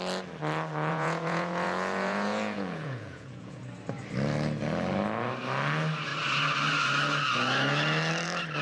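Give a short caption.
A car engine revving hard and held high, its revs swinging up and down again and again, with tyres squealing as the car slides.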